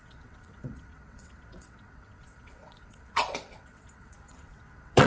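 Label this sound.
melting ghee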